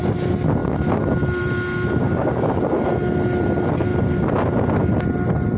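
Strong wind buffeting the microphone over the steady running of ship machinery, with a faint whine that comes and goes.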